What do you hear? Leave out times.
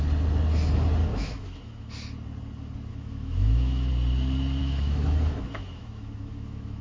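Jeep Cherokee XJ engine revving under load as it crawls up a steep rock ledge.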